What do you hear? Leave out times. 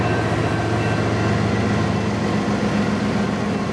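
Double-stack intermodal freight train rolling past at a level crossing, wheels rumbling and clacking over the rails.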